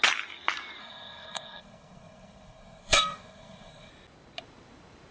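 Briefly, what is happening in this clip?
FX Impact M3 .22 PCP air rifle firing slugs.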